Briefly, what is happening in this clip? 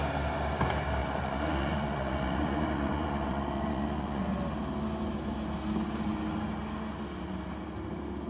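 John Deere compact track loader's diesel engine running steadily while it spreads and levels gravel fill with its bucket, with a few shifting pitched whines over a low hum.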